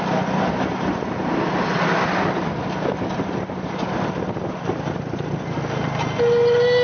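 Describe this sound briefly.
Motorbike engine of a tuk-tuk running steadily under way, heard from the passenger carriage, with street traffic around.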